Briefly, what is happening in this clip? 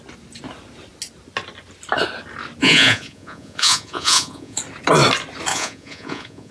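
A person chewing the One Chip Challenge Carolina Reaper tortilla chip, with soft, irregular crunching and mouth noises.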